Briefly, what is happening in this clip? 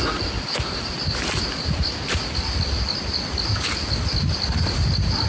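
A steady, high insect buzz from the forest, over footsteps on dry leaf litter with a few sharp twig-like snaps at irregular times.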